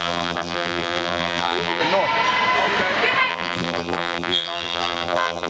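Basketballs bouncing on a hardwood gym floor amid the echoing chatter of players and onlookers in a large gym. About four seconds in comes a sharp thump, then a brief high steady tone.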